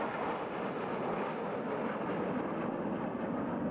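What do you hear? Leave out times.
Loud, steady jet roar of a formation of military fighter jets flying low overhead, the roar deepening in pitch as they pass.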